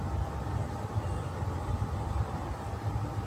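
A quiet, steady low rumble of background noise with no distinct events.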